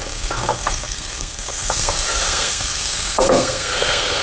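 Pork chops sizzling steadily on a hot round tabletop grill plate, with a few light clicks near the start and a short knock about three and a half seconds in.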